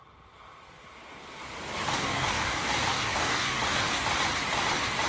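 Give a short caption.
A Tokaido Shinkansen bullet train passes through the station at speed without stopping.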